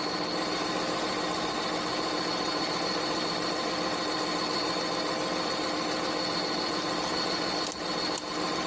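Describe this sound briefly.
2001 Lincoln Town Car's 4.6-litre modular V8 idling steadily with a steady whine over it, running just after an intake manifold replacement.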